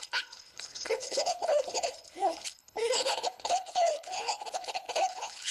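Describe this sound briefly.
A baby laughing in repeated bouts of short, pitched bursts.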